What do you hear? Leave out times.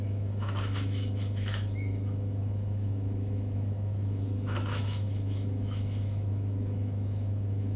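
Knife slicing firm salted daikon radish, in several short runs of quick cutting strokes with pauses between them. A steady low hum runs underneath.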